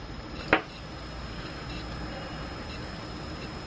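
A single short, sharp click about three-quarters of a second in as a glass perfume bottle is handled, over steady low room hiss.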